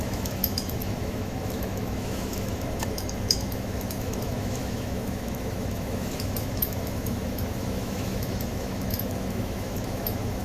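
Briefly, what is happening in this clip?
Popping candy (Pop Rocks) crackling in a mouth: sparse, irregular faint clicks over a steady low background hum.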